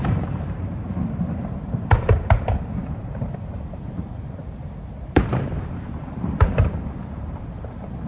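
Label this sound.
fireworks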